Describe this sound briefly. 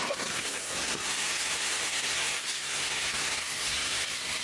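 Swedish torch log fire burning: faint crackle of the embers.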